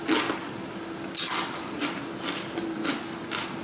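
Tortilla chip crunching while being chewed: a few short crisp crunches, the loudest about one and a half seconds in, with fainter small mouth and chewing ticks between them.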